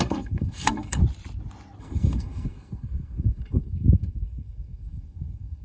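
A scoped AR-15 on a bipod being handled and shouldered on a plastic folding table: a few light knocks and clicks in the first second or so. After that comes a low, uneven rumble of wind on the microphone.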